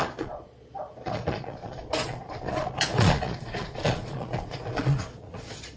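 Cuttlebug hand-crank die-cutting machine cutting gift-card notches into cardstock with a tab die. It gives a run of irregular clunks and knocks with a low rumble in the middle stretch as the plates go through, and the loudest knock comes about three seconds in.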